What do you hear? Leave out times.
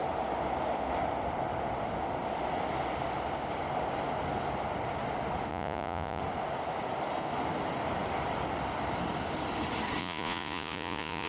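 Diesel locomotive hauling a passenger train, its engine running steadily as it approaches.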